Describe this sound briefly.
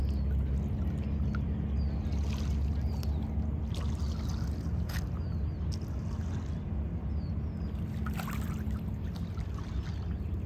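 A steady low engine hum.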